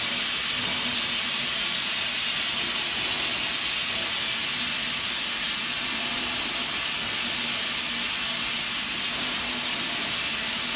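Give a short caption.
Steady industrial machine noise around a Barnaul K849C knuckle-joint forging press: a constant hum under a loud, even hiss like escaping steam or air, with no press strokes or impacts heard.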